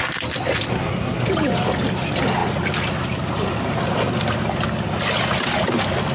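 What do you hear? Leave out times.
Shallow seawater trickling and sloshing among oyster-covered rocks.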